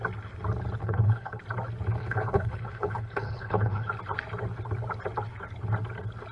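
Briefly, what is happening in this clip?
A kayak being paddled on a river.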